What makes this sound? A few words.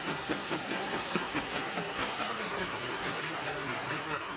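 steam train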